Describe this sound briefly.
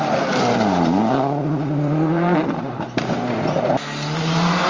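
Rally cars going past one after another at speed, their turbocharged four-cylinder engines revving hard. The pitch climbs as the cars accelerate and drops sharply on downshifts and braking, several times over.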